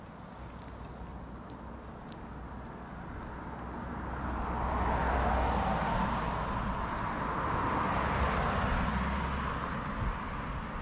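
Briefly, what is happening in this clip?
Cars driving past one after another, the tyre and engine noise of each swelling as it nears and fading as it goes, three or four in a row.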